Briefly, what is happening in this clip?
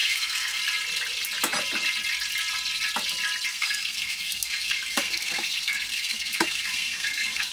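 Open wood fire burning under a pan of oil and kettles.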